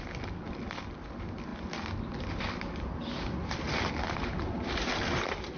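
Footsteps crunching through dry bamboo leaf litter, with irregular crackles and rustles.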